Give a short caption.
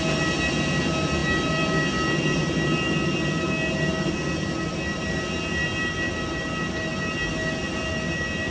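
Steady rush of air with a constant high whine from a parked airliner's running systems, heard from the jet bridge and cabin door during boarding.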